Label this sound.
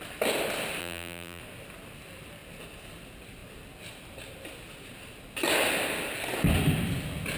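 tennis ball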